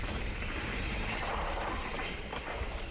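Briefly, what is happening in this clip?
Mountain bike descending a dirt trail: wind buffeting the camera microphone and knobby tyres rolling over dirt and dry leaves, with scattered clicks and rattles from the bike over bumps.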